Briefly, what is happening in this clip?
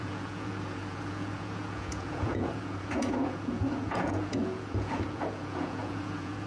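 Siemens front-loading washing machine turning its drum on a wool wash.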